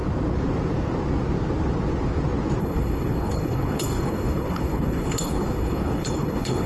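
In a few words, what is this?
steel plates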